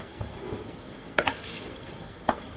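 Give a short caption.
A metal spoon clinking and scraping against a steel plate, in a series of irregular clicks, as semolina is sprinkled a little at a time into boiling water. The water bubbles steadily in the iron pan underneath.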